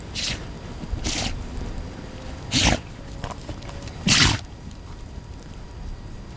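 Ariégeois hounds snorting and blowing through the nose as they work a scent: four short breathy bursts about a second or more apart, the last two loudest.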